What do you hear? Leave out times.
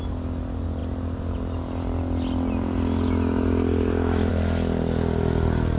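Road traffic passing close by.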